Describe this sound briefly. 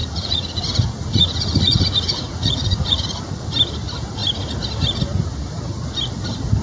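Little terns calling.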